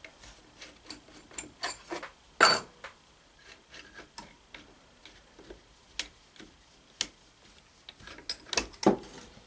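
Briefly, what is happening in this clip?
A ratchet clicks in quick runs while the bolts holding the back end of a Chevy starter motor are loosened.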